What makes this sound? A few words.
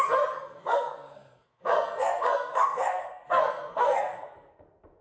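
dog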